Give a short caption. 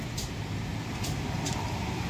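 Steady low rumble of motor traffic, with a few light metal clicks as the steel pulley block and its sheave are handled.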